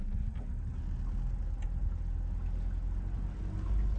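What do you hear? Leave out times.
Small motorboat under way.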